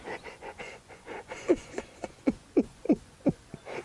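A man laughing in breathy, panting bursts: a run of short "ha" sounds, each falling in pitch, coming thickest in the second half.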